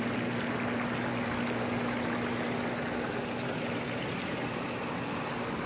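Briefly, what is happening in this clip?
Pacifica PHT4000 hot tub's jets running in massage mode, churning the water with a steady rushing sound over a low pump hum that drops out for moments now and then.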